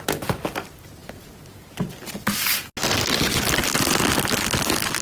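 Plastic courier mailer bag crinkling and rustling as it is handled, starting about halfway through after a few scattered light taps.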